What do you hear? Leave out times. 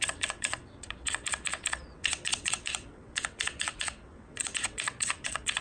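The mechanical keys on a Divoom Ditoo pixel-art speaker being pressed over and over, clicking in quick runs of several presses with short pauses between the runs.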